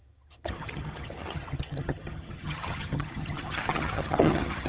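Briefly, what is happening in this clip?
Wind buffeting an outdoor microphone.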